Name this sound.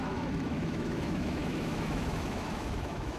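helicopter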